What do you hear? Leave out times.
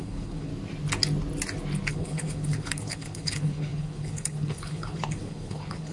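Close-miked domestic cat chewing crunchy crumbs, giving irregular crunches and bites over a steady low hum.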